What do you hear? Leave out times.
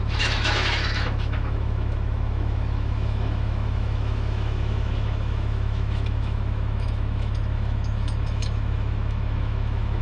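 Steel tie-down chain clinking and clanking as it is handled and hooked over the bulldozer blade.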